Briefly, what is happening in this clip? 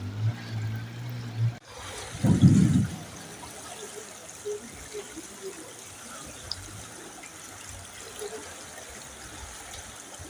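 Floodwater flowing and splashing along a street, a steady rushing.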